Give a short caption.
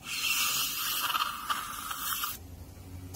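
A surgical hand instrument scraping against bone at an open sinus-lift flap in the upper jaw.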